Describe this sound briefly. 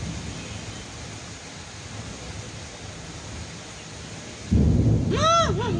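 Heavy rainstorm with wind, a steady low wash of rain and gusting air.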